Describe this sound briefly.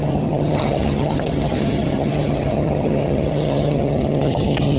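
Steady low rumbling noise of wind on the microphone and water at the bank.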